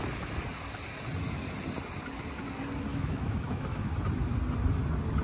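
Outdoor wind buffeting a phone's microphone: an uneven low rumble.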